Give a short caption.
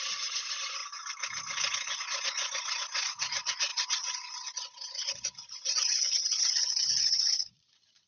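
A turning tool cutting a wooden bowl as it spins on a lathe: a steady hiss of shavings coming off.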